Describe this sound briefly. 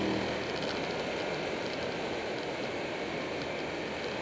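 Buell 1125R V-twin motorcycle on the move: steady wind rush and road noise over the camera.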